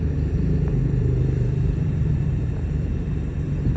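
A vehicle engine running with a steady low rumble and a low hum.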